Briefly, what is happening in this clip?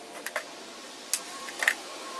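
Small handling sounds on a workbench: scattered clicks, taps and rattles.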